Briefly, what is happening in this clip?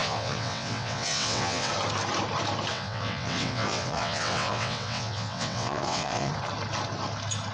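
A pot of soup cooking on the stove with a steady hiss over a low hum.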